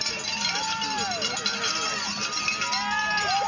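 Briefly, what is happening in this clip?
Cyclocross spectators ringing cowbells and shouting encouragement as riders pass.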